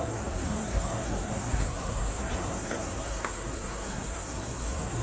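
Steady high-pitched buzzing of a summer insect chorus over a low steady rumble, with a few short chirps.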